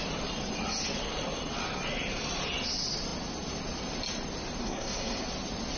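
Steady high-pitched pulsing trill, with a few faint soft ticks.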